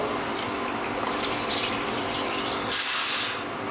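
Steady hissing spray of water being flushed through beer lines and their fittings, cutting off sharply about three and a half seconds in, over a steady low hum.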